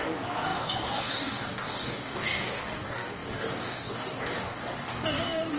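Table tennis balls striking tables and paddles: short, sharp pings scattered irregularly, about half a dozen over several seconds.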